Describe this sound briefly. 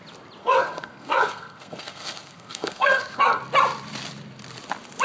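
Dogs barking over and over in quick runs of short, sharp barks with brief pauses between them: defensive barking at a person the dogs are afraid of.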